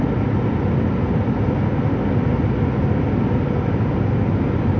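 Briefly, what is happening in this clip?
Steady jet engine and airflow noise inside an airliner cabin, heard from a window seat over the wing, with a few faint steady hums running through it.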